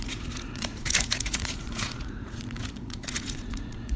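Foil wrappers of 2016 Diamond Kings trading-card packs crinkling and rustling in irregular crackles as the packs are handled and shuffled by hand, busiest about a second in.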